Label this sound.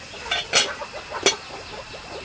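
rooster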